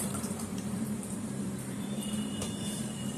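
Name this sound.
liquid pouring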